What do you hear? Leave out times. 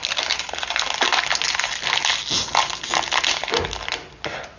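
Foil blind-bag packet crinkling and tearing as it is opened by hand: an uneven run of crackles and rustles.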